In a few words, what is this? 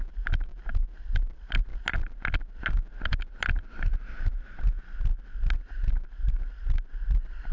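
footsteps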